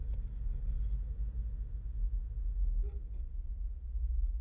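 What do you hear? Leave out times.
Steady low rumble of a 4x4 driving on a sandy off-road track, heard from a hood-mounted camera, with wind buffeting the microphone over the engine and tyre noise.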